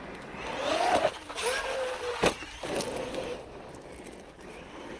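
Traxxas Maxx V2 RC monster truck's brushless motor and drivetrain whining as it accelerates across loose gravel, the pitch rising about half a second in and then holding, with tyres throwing grit. One sharp knock a little after two seconds in.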